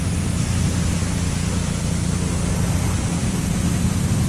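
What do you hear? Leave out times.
Gas pressure washer's engine running steadily while its high-pressure water jet hisses against a pickup truck's body panels.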